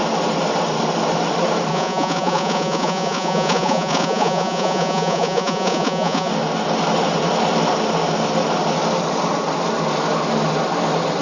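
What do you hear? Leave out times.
Diesel injection pump test bench running, driving an Isuzu 4JB1 injection pump under calibration: a steady mechanical hum that holds an even speed throughout.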